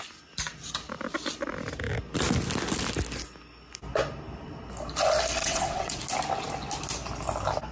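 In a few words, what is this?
pouring liquid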